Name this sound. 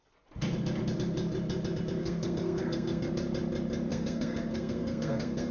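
motorcycle engine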